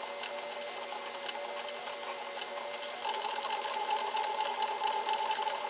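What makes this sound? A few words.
3D printer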